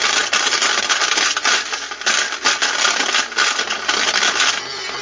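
Toy blender running, its motor tumbling toy fruit pieces that rattle and clatter loudly against the plastic jar; the rattling stops about four and a half seconds in.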